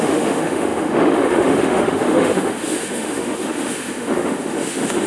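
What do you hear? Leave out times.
Kubota DC-70 Plus combine harvester running under load as it cuts and threshes lodged rice, a steady dense machine noise with wind buffeting the microphone.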